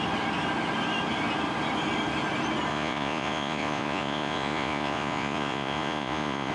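NJ Transit electric locomotive and Multilevel coaches moving away along the track. The wheels rumble steadily on the rails, and a few steady whining tones ride on top.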